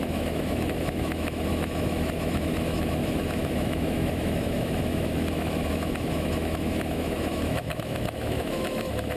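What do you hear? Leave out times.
Go-kart engine heard from on board, running hard around a track, its pitch rising on the straights and falling away several times as the driver lifts for corners.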